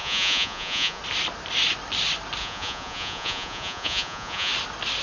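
Fingertips rubbing a paper napkin flat against a sheet of drawing paper, a series of short soft brushing strokes, about two a second.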